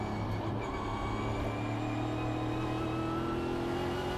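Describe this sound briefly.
Pro stock race car's V8 engine at racing speed, heard from inside the cockpit.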